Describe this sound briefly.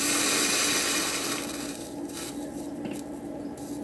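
Liquid soldering flux sizzling under a hot soldering iron tip and molten solder while an SMD pad is tinned.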